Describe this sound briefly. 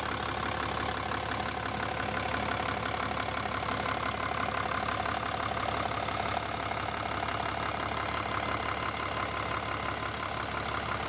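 Volvo D6H six-cylinder diesel engine of a Volvo L60G wheel loader idling steadily, with no change in speed.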